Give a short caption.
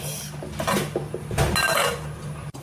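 Stainless steel pot and ladle clinking as bones are lifted from the broth, with a few sharp knocks early.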